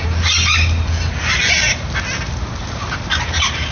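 Parakeets squawking: three short bursts of harsh calls over a low steady rumble.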